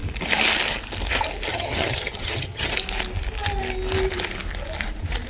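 A plastic bag of cornstarch squeezed and handled close to the microphone: a steady run of crinkling and crackling from the bag and the packed powder inside it, starting about half a second in.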